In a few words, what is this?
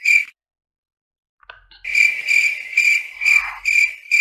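cricket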